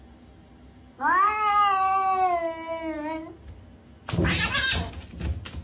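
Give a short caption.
Domestic cat yowling.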